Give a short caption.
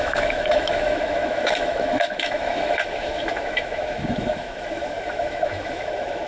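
Underwater sound of a pool during an underwater hockey game, heard through a waterproof camera housing: a steady hum with many irregular sharp clicks and knocks from the play.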